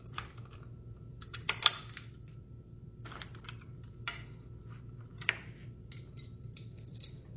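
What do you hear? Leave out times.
Irregular light clicks and metal clinks of hand tools, a ratchet and a screwdriver, taking screws out of a motorcycle's plastic tail section, over a steady low hum.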